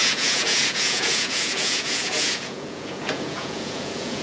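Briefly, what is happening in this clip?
Sanding on car bodywork, likely abrasive paper over body filler, in fast, evenly repeated strokes.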